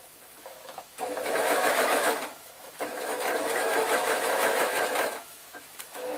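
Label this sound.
sewing machine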